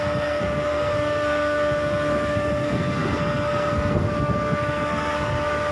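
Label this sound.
boat engine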